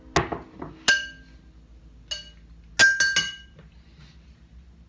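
Metal spoon clinking against a mixing bowl while stirring a meat-and-vegetable stuffing: about six sharp, ringing clinks, the loudest three close together about three seconds in.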